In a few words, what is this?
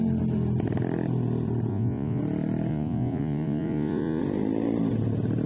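motorcycle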